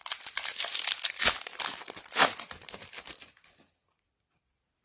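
Foil trading-card booster pack wrapper crinkling and crackling in the hands, dense and fast, stopping abruptly about four seconds in.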